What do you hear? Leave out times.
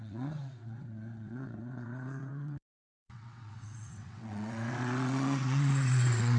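Historic rally cars at full throttle on a special stage, engines revving and rising and falling in pitch through gear changes as each car approaches and passes. The sound comes as three short takes, cut apart by two brief silences.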